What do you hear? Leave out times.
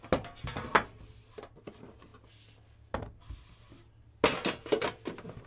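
Shrink wrap being torn and crinkled off sealed Panini Immaculate trading card hobby boxes, with scattered knocks and taps as the boxes are handled on a table.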